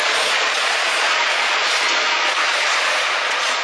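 Ice hockey game ambience in the rink: a steady hiss of skates and rink noise, with a few faint knocks of sticks and puck.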